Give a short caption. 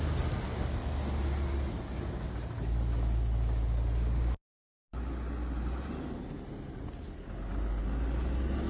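Heavy diesel engine of large earthmoving machinery running hard, its pitch rising and falling as it works.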